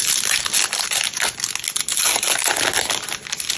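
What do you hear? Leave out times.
Foil Pokémon booster pack wrappers crinkling and tearing as two packs are ripped open by hand.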